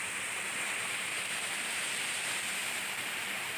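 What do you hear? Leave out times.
Small waterfall pouring over stepped rock ledges.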